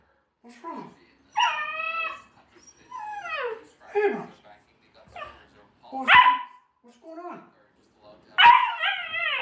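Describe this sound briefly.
Husky puppy barking and yipping in play, a rapid run of short, high calls, some of them wavering up and down in pitch.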